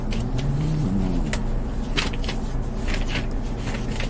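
Book pages being leafed through: a run of short, irregular papery rustles and flips, over a steady low hum.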